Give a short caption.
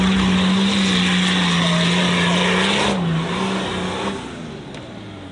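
Nissan Patrol's diesel engine revved hard and held at high revs under full load as it climbs a muddy trench.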